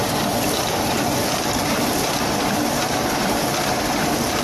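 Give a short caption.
AB Dick 9810 mini offset press running and printing, a steady mechanical clatter with fast, regular clicking.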